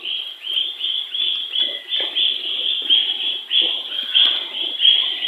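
A steady run of short, high chirping calls from night animals, about three a second and overlapping.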